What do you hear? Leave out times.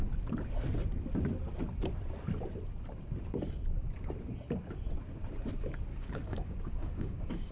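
Harbour water lapping and slapping against small moored boats and the quay, with many small irregular knocks and splashes over a steady low rumble.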